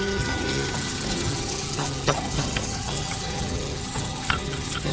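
Steady sizzling of an onion-tomato gravy base cooking in a clay pot, with a few irregular sharp knocks from a stone mortar and pestle being handled for pounding garlic.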